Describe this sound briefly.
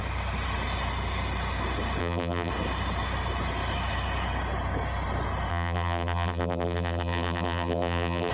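Merkava main battle tank's diesel engine running loud and low.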